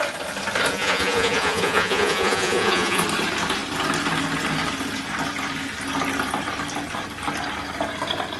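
Diluted hand sanitizer solution, mostly water, poured in a steady stream from a plastic measuring jug into a spray bottle, trickling faintly as the bottle fills. It grows fainter toward the end.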